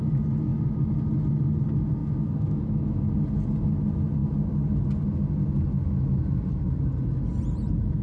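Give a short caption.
Car engine and road noise heard from inside the cabin while driving.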